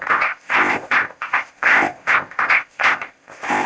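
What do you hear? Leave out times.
Handloom in use during weaving.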